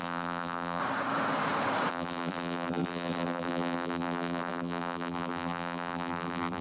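Street traffic: a vehicle passing, growing louder to a peak about two and a half seconds in and then easing off, over a steady low hum.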